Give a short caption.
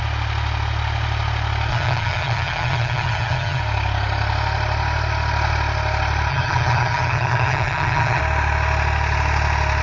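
Massey Ferguson 260 tractor's diesel engine running steadily under load while dragging a suhaga plank leveller, its engine freshly fitted with new piston rings and cylinder sleeves.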